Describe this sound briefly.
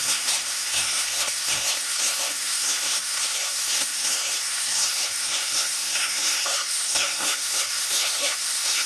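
Angle grinder running with an abrasive disc, sanding and shaping a knife's wooden handle. Its steady motor whine wavers with the pressure over a constant grinding hiss.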